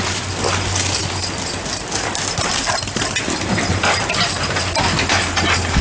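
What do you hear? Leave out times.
Shiba Inu dogs moving about on concrete, their claws clicking and scuffling, over a steady low hum.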